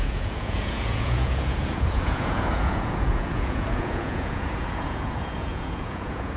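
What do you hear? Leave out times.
Street ambience with a car passing.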